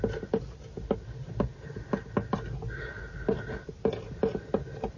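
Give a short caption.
Sharpie permanent marker writing on a plastic bottle: a quick, faint run of short scratchy strokes, a few longer ones drawn out with a thin squeak.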